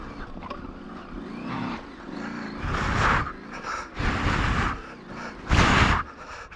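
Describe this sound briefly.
Off-road motorcycle engine running as the bike rides a rough dirt and rocky trail, its pitch wavering with the throttle.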